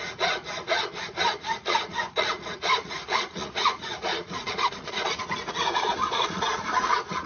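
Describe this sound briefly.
Hacksaw cutting through a wooden board held in a vise.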